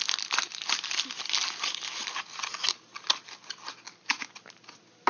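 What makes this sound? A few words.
plastic bag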